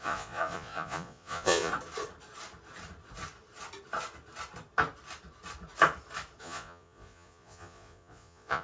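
Chef's knife chopping a red onion on a wooden cutting board: irregular runs of sharp taps, several a second, with a lull about two thirds of the way through.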